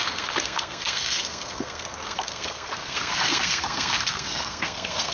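Shallow muddy water trickling and running down a forest trail, with scattered soft clicks and squelches from bare feet stepping in the mud.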